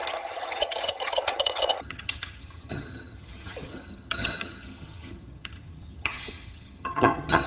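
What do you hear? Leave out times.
Steel engine parts clinking and clicking as they are handled during engine block assembly.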